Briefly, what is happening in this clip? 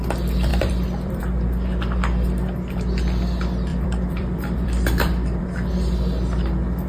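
Dog chewing dry kibble from a stainless steel bowl, with irregular crunches and clicks.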